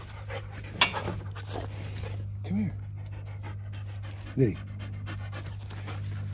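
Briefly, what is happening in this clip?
A dog panting.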